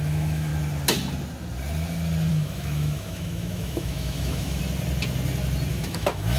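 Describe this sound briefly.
Jeep Cherokee engine revving up and down as the Jeep crawls over rock ledges on a trail.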